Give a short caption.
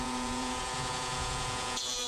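Table-mounted router with a chamfer bit running steadily at a high pitch.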